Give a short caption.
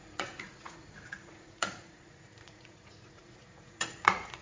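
A utensil clinking and scraping against a stainless steel pot while stirring chicken in sauce. There are scattered sharp knocks.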